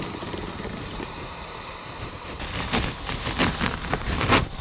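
Heat gun blowing with a steady hiss, then the old nylon kayak skin pulled free of the wooden frame in a series of short rips from about halfway in.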